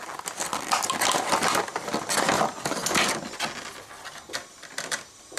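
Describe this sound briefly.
Cardboard and clear plastic toy packaging being handled and crinkled.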